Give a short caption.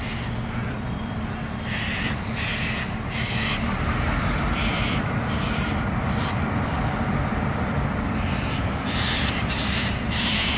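Crows cawing in short groups of harsh calls, over the steady low drone of diesel locomotives approaching at a distance and growing slightly louder.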